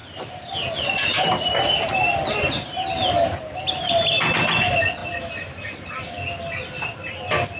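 Pigeons' wings flapping in several short bursts, with bird chirps and calls between them.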